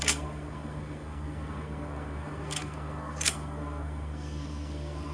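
Three short, sharp clicks over a low, steady hum: one just under half a second in, then two more about two and a half and three and a half seconds in.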